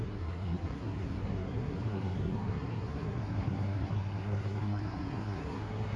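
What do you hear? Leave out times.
MTR K-Train (Hyundai Rotem electric multiple unit) pulling out of an underground station, heard through the platform screen doors as a steady low rumble of wheels and running gear.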